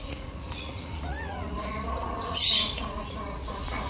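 A kitten's small, thin mew, rising and falling, about a second in. Short high chirps come about two and a half seconds in and again near the end, and are the loudest sounds.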